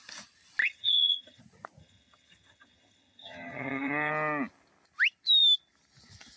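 Two shrill two-part whistles, each a quick rising note then a falling one, about one seconds in and again near the end: a handler's whistle commands to a working stock dog. Between them a Hereford cow moos once, for about a second.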